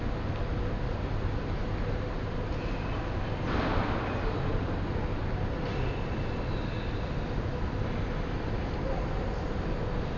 cologne, mediapark, cinedom, foyer
drehtür in foyer der kinoanlage, rolltreppenmechanik und lüftungen, stimmen in grosser halle, nachmittags
soundmap nrw:
projekt :resonanzen - social ambiences/ listen to the people - in & outdoor nearfield recordings